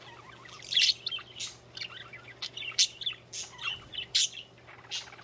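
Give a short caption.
Pet budgerigars singing.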